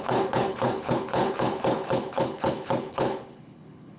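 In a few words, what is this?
knife chopping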